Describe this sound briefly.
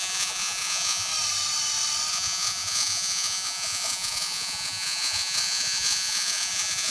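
Small electric motors of a remote-control toy tractor whining as it runs.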